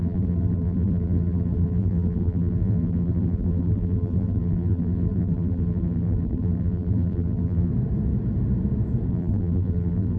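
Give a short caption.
Steady low rumble of a jet airliner's cabin in flight, engine and airflow noise heard from a window seat over the wing, as the aircraft descends on approach.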